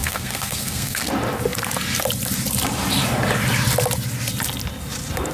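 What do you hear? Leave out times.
Hands squishing and swishing through a basin of watery sand-and-cement slurry: continuous wet sloshing and squelching, broken by many small splats.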